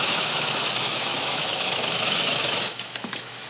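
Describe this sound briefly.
Motorcycle engines running.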